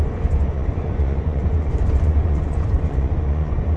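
Steady low drone inside a heavy truck's cab while cruising on the highway: engine and road noise, with no changes or separate events.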